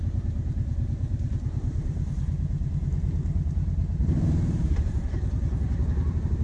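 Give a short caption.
Kawasaki Brute Force 750 ATV's V-twin engine running steadily at low speed.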